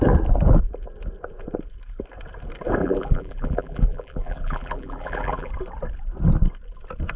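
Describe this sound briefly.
Water sloshing and gurgling around a camera held underwater, heard muffled.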